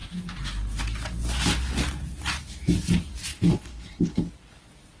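A deck of cards handled and shuffled in the hands: soft rustling with a handful of light taps and flicks, most of them between about three and four and a half seconds in.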